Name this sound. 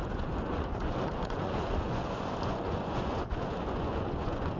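wind noise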